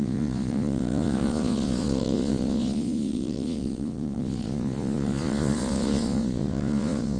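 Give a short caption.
A pack of BriSCA F1 stock cars racing, their V8 engines running loud and revving, the engine note rising and falling as the cars pass.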